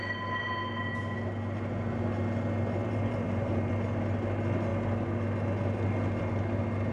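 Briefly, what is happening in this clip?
Homogenizing and emulsifying mixer running: a steady motor hum as the agitator turns the batch in the vessel.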